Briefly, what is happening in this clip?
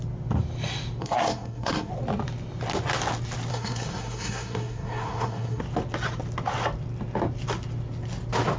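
Sealed trading-card pack wrappers crinkling and tearing open, with cards and packs being handled: scattered short clicks and rustles over a steady low hum.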